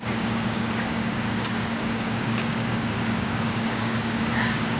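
Steady low mechanical hum over a constant noisy background, with a few faint clicks.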